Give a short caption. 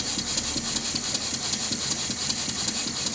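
Restored Stuart model beam engine running smoothly on compressed air, giving a fast, even exhaust beat at both ends of the stroke.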